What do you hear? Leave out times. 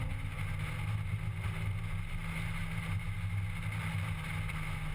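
Car engine and road noise heard from inside the cabin while driving at speed: a steady low drone.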